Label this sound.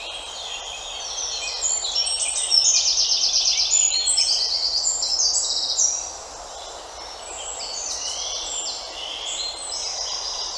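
birds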